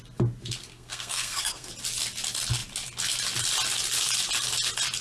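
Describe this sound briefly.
Foil trading-card pack wrappers being torn open and crinkled by hand.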